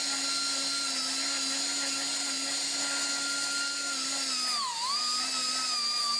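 High-speed grinder spinning a white bristle disc, running at a steady high whine. About five seconds in, the pitch sags briefly and then wavers as the disc is floated over an aluminum cylinder head's gasket surface to clean off old gasket material.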